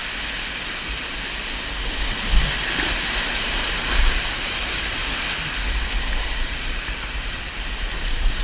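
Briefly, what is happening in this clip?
Whitewater rapids rushing around a kayak, a steady roar of churning water that swells and eases, with low rumbling buffeting on the microphone.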